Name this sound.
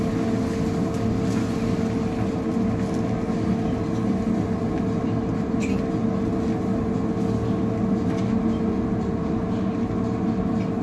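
gas burner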